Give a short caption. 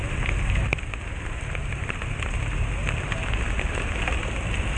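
Motorcycle engine running at low speed in stop-and-go traffic, its pitch rising and falling, over a steady hiss of rain and wind on the microphone.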